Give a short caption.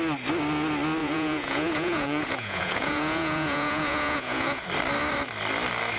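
Yamaha YFZ 450R SE sport quad's single-cylinder four-stroke engine heard up close while riding.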